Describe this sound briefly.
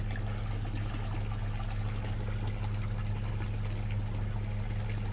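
Water spraying from a PVC pipe and splashing into a pool pond. The sound is a steady, even splashing, with a steady low hum underneath.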